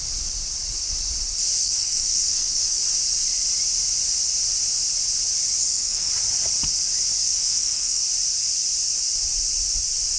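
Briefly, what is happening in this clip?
A dense chorus of cicadas, a steady high-pitched hiss throughout.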